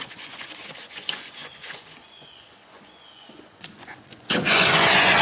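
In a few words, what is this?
pressure washer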